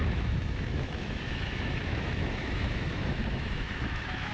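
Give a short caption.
MetroboardX electric skateboard rolling over a gravel trail: air-filled tyres rumbling and crunching on the gravel.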